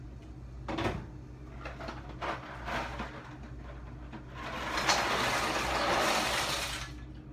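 Dry macaroni poured from a cardboard box into a pot of boiling water: a dense rattling rush lasting about two seconds in the second half, after a few light clicks and knocks as the box and pot are handled.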